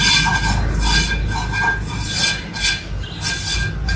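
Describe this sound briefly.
Silicone pastry brush spreading oil over a non-stick frying pan.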